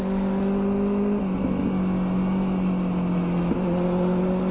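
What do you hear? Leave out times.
Benelli TNT 600i's inline-four engine through an aftermarket IXIL exhaust, riding through the gears.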